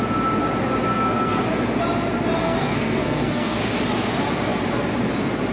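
Sendai Subway Namboku Line train standing at an underground platform, its equipment running with a steady hum and whoosh. A hiss comes in about three and a half seconds in.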